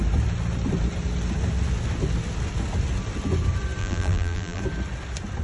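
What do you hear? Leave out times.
Heavy rain falling on a car's roof and windows, heard from inside the moving car, with scattered sharp drop ticks over a low rumble of the car on the wet road.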